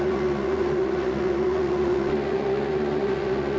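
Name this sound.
concrete pump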